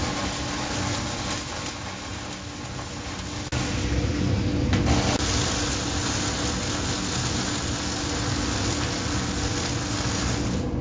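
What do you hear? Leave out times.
Robotic arc welding: the welding robot's arc hissing and crackling steadily, with a low machine hum underneath.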